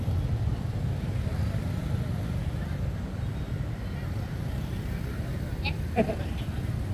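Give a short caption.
Steady low rumble of street traffic passing by.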